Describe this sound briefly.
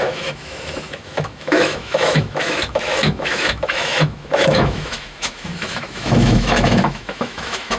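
Knife blade cutting through thick fibre rope in a manual cutting-test rig: scratchy rubbing as the rope is pulled through the holder, with clicks and knocks from the rig's arm.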